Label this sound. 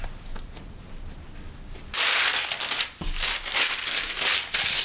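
parchment paper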